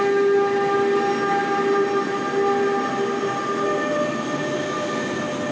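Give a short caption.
A DB Class 186 (Bombardier Traxx) electric locomotive passes close by with a steady whine from its traction equipment, growing louder as it approaches.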